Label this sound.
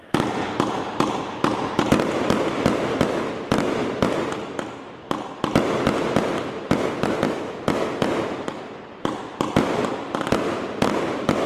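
fireworks cake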